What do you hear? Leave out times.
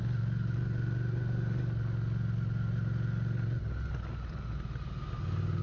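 Ducati Scrambler's air-cooled L-twin engine heard from the rider's seat as the motorcycle is ridden. The engine note rises and falls with the throttle and steps between gears.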